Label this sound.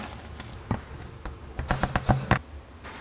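dough mixer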